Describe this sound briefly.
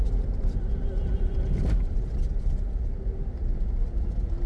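Cabin noise of a 2021 Jeep Grand Cherokee Trailhawk driving on a dirt off-road track: a steady low rumble from the tyres and suspension.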